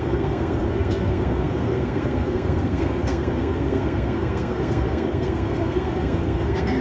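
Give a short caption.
Steady low rumble inside a passenger jet's cabin as the plane rolls along the runway, engine and rolling noise at an even level.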